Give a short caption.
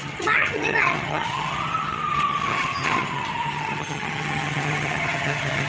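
A siren wailing.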